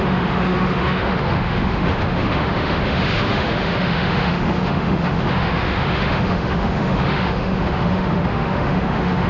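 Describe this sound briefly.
Honda PCX scooter riding at speed through a road tunnel: steady wind rush on the microphone over the low hum of its single-cylinder engine and tyre noise.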